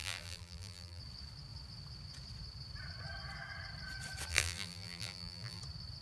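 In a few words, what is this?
animal call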